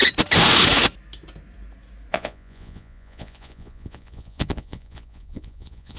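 A drill bit cutting into a metal plate in two short bursts that stop about a second in. Then a hand tap is turned into the freshly drilled hole, with only a few faint clicks.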